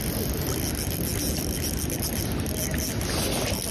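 Steady low outdoor rumble, like wind on the microphone, with a few light splashes near the end as a hooked trout thrashes at the surface.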